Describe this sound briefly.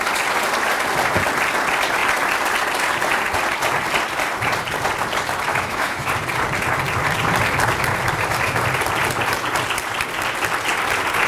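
Sustained applause from a large audience giving a standing ovation.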